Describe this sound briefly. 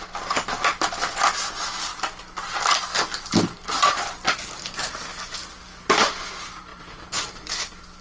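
A sealed box of 2019 Origins football cards and its packs being opened by hand: wrappers tearing and crinkling, with scattered sharp clicks and taps as the packs and cards are handled.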